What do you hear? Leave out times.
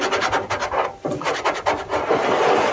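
Plastic squeegee rubbed back and forth over transfer tape to press a vinyl decal down onto the surface: a quick, repeated scratchy scraping that stops briefly a few times.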